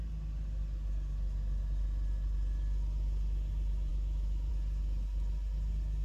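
1993 Mercedes 300 Cabriolet's straight-six engine idling steadily just after a cold start, heard at the tailpipe as a loud, low, even exhaust note.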